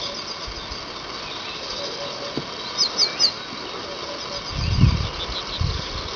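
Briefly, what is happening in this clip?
Small birds singing outdoors: quick runs of short, high chirps, repeated several times.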